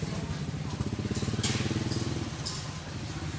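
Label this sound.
motorbike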